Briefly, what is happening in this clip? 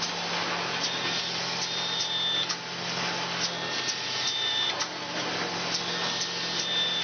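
Automated screwdriving line running.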